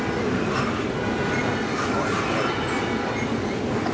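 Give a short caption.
Double-stack intermodal freight train passing close by: a steady rumble and clatter of the well cars' wheels on the rails, with faint high-pitched wheel squeal coming and going.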